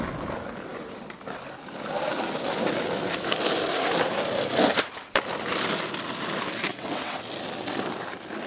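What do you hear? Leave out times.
Skateboard wheels rolling on rough asphalt, with several sharp clacks of the board striking the pavement.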